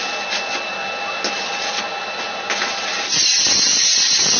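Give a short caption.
Metal fabrication on a square-tube steel frame.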